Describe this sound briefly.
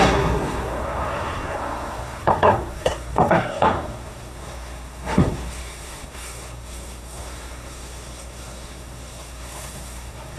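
Hammer blows on the metal tabs under a vintage stool's steel seat pan: a few single strikes.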